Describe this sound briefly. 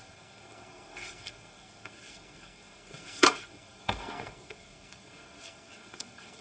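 Hands handling a plastic PTZ video-conference camera, its lens head turned and tilted by hand.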